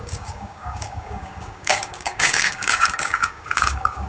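A hen's egg being cracked against a plastic mixing bowl: one sharp knock about two seconds in, then a run of short crackling clicks as the shell is broken and pulled apart over the batter.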